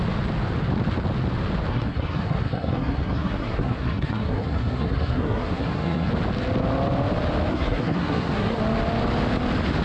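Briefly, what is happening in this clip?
Heavy wind buffeting on the microphone and tyre and road rumble from cars moving side by side at speed.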